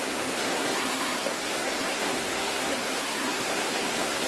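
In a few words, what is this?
water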